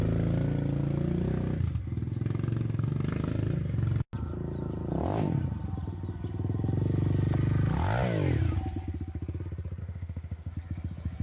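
Kawasaki KLX 150 single-cylinder four-stroke engine breathing through an aftermarket Norifumi RV1 racing exhaust. It is held at raised revs, then drops to a lumpy idle. After a cut, its note rises and falls twice as the bike is ridden, then settles to a low, pulsing putter.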